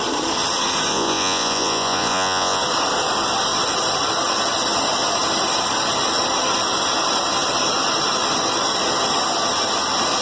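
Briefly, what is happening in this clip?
Gas welding torch flame burning with a steady hiss while brass is heated, with a few faint knocks now and then.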